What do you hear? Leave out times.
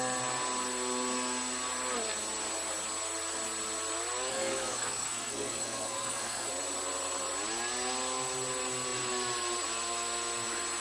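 Small engine and propeller of a radio-controlled Cajun Gator airboat running on the water, its pitch rising and falling again and again as the throttle is worked. One sharp knock late on.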